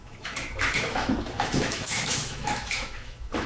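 Handling noise as combs are picked up and gathered: scattered clicks, knocks and rustles, with one sharper clack a little over halfway through.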